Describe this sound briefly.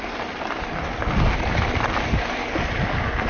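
Wind buffeting the microphone as a steady rushing noise, with gusts of low rumble and scattered clicks and rattles.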